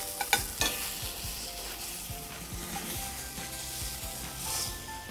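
Salmon fillet sizzling in a hot frying pan, with a metal spatula scraping and clicking against the pan as it is worked under the fish, the clicks mostly in the first second.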